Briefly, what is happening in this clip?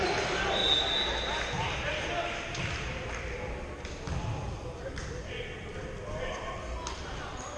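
Basketball game in a large gym: a basketball bouncing on the hardwood court, with players and spectators talking and calling out indistinctly, all echoing in the hall.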